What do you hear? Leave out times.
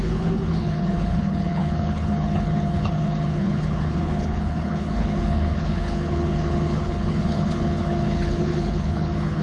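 Cat 305.5E mini excavator's diesel engine running steadily at working speed under digging load, heard from the operator's seat, with a steady hydraulic whine that shifts slightly in pitch as the boom and bucket move. Faint knocks and scrapes come from the bucket digging in rocky soil.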